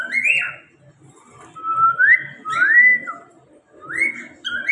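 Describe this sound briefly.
Cockatiel whistling.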